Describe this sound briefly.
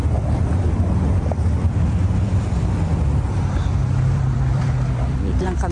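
Car engine idling close by, a low steady hum that shifts slightly in pitch.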